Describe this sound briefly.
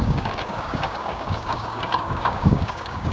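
Horse's hooves clip-clopping steadily on a dirt track as it pulls a two-wheeled cart.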